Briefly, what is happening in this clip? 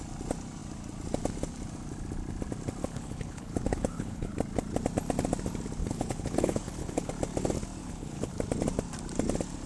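Trials motorcycle engines running at low speed on a steep downhill trail, the throttle worked in short bursts with the pitch rising and falling.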